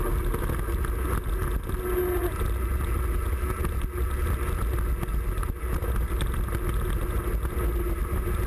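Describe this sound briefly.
Riding noise picked up by a GoPro on a Jamis Dakota 29er mountain bike rolling along a dirt trail: a loud, steady low rumble of wind over the camera and tyres on packed dirt.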